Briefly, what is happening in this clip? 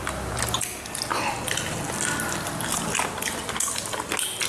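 Close-miked eating: biting and chewing fried chicken lollipop and puchka, with many short wet mouth clicks and crunches.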